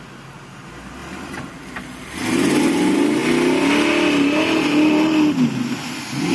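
Engine of a lifted Chevy 4x4 bog truck revving hard as it spins through loose clay. It is faint at first, then loud about two seconds in, its pitch climbing, holding and dropping, followed by a second, shorter rev near the end.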